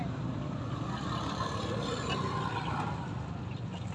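Street market background noise: distant voices over a steady low hum, with a rushing swell that builds through the middle and fades near the end.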